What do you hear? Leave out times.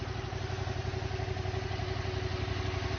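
Yamaha YZF-R7's 689 cc parallel-twin engine idling steadily.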